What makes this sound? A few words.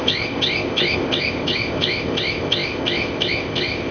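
reversing alarm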